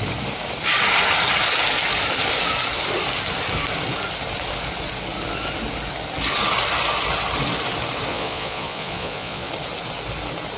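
Chira and ripe banana fritters sizzling as they deep-fry in hot oil: a steady hiss with small scattered pops. The hiss jumps louder suddenly about a second in and again about six and a half seconds in, easing off slowly after each.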